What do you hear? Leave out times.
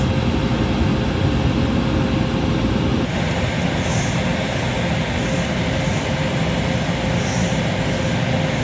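Double-ended electric interurban car heard from on board, running along the track.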